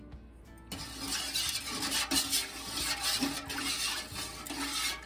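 A spoon stirring thin vinegar-and-sugar brine in a large stainless steel pot, the liquid swishing against the metal. It starts about a second in and stops shortly before the end.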